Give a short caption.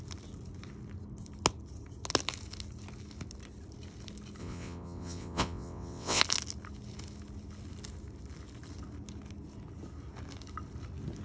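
Blocks of soap-soaked gym chalk crumbling and crunching as they are squeezed and rubbed to powder between bare hands, with a few sharp cracks as harder lumps break.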